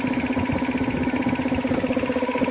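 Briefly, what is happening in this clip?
Elgi 3 HP twin-cylinder air compressor pump, belt-driven by its electric motor, running steadily and smoothly with a fast, even pumping beat as it fills its receiver tank.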